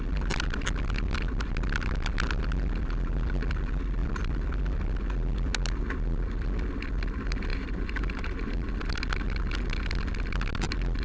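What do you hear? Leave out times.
Heavy wind buffeting on the microphone of a camera riding along on a bicycle, with the rumble of tyres on a gravel path and scattered sharp rattling clicks from the bike.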